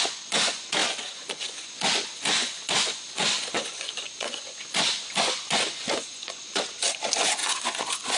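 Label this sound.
machete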